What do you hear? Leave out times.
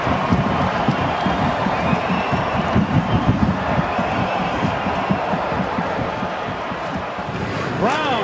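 Ice-hockey arena ambience: a steady crowd hubbub.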